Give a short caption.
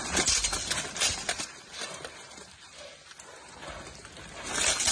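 Full-contact armoured sword fight: swords striking steel plate armour.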